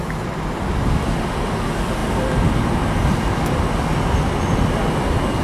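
Steady outdoor background noise: a low haze of distant road traffic with wind on the microphone, rising slightly about a second in.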